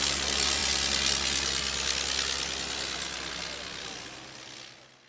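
1912 Blackburn Monoplane's Gnome rotary engine running steadily as the aircraft flies past. The sound fades away over the last two seconds.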